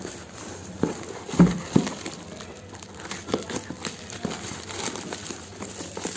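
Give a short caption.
Plastic wrap and bubble wrap crinkling and rustling as they are cut with scissors and pulled off a cardboard parcel, with scattered sharp snips and knocks.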